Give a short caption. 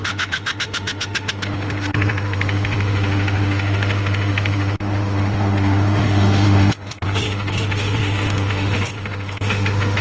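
Myford Tri-Leva lathe running with a steady hum while a drill in the tailstock chuck cuts into the spinning workpiece.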